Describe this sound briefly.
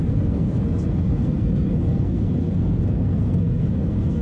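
Steady cabin noise of a jet airliner on final approach, heard from a window seat over the wing: a constant low rumble of engines and airflow.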